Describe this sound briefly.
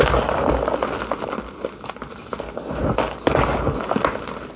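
Hands crushing and squeezing lumpy gym chalk powder.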